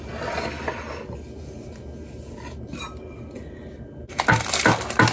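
Wire whisk stirring a mixture in a plastic mixing bowl: a soft rubbing early on, then a run of about four sharp knocks of the whisk against the bowl near the end.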